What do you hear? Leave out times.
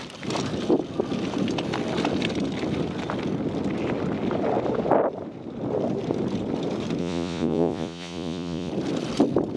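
Downhill mountain bike running fast over a dirt and rocky trail, with steady tyre noise and constant rattling and knocking of the bike over bumps.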